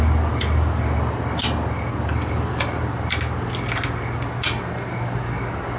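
Irregular sharp clicks and light metallic taps of hand tools and parts being handled while a front axle knuckle is put back together, two of them louder, over a low steady hum.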